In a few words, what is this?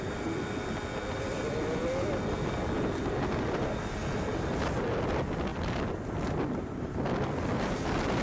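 moped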